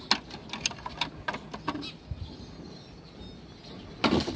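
Small, sharp plastic clicks and ticks in a quick irregular run as a printer's pickup-roller shaft and its coil spring are handled, thinning out after about two seconds, then a louder clatter of knocks near the end.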